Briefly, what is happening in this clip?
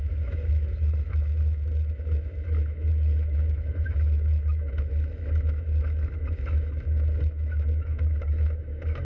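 Open-cockpit sports car driving along, its engine note slowly rising and falling, under heavy wind rumble on the microphone.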